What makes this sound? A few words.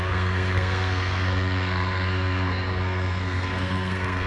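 boat engine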